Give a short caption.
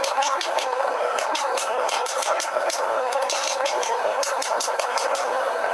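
Steady rushing noise of a running forge, with light, irregular crackling and ticking from the glowing bloom-steel billet as scale flakes off it on the anvil.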